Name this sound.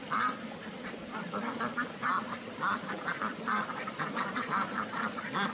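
duck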